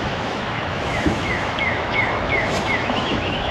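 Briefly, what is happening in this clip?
Outdoor ambience.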